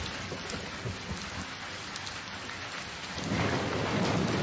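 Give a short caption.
Heavy rain with thunder.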